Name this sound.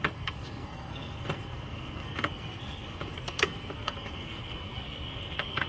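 plastic clips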